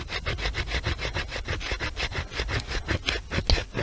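Carbon-steel Nessmuk knife blade scraping an oak stick in rapid, even strokes, about eight a second, rasping off fine fluffy shavings for tinder. A single sharp click near the end.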